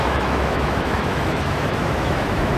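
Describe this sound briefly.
Strong wind over heavy sea surf: a steady rush of breaking waves.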